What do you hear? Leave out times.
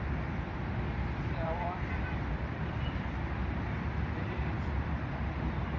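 Steady outdoor road-traffic rumble.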